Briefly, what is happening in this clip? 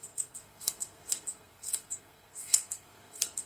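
Grooming shears snipping through a poodle's coat in quick runs of small, crisp metallic clicks, with four louder knocks in between.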